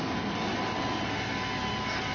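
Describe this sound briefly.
Volvo L60F wheel loader's diesel engine working, its note rising and falling over and over as it drives and shuttles back and forth, with its reversing alarm beeping now and then.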